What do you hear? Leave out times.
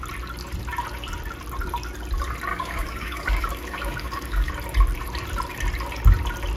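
Small streams of water pouring and splashing into a plastic tub from the spouts and fountain of a homemade model water park, a steady trickling and splashing.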